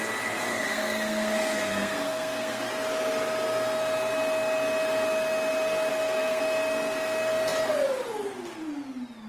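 Shark Rotator Powered Lift-Away canister vacuum running steadily on carpet with a constant whine. About eight seconds in it is switched off and the motor winds down in a falling whine that fades over the last two seconds.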